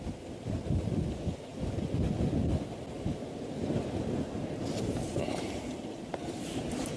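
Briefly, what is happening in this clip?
Wind buffeting the microphone.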